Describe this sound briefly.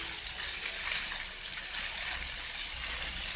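Ground-level floor fountain: many water jets shooting up from grates in the paving and falling back, splashing steadily on the wet stone.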